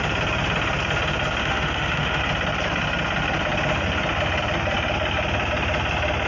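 Eicher 380 tractor's diesel engine running steadily with a knocking beat while it pulls a fully loaded trolley; its low note changes about halfway through.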